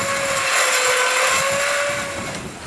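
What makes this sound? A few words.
motor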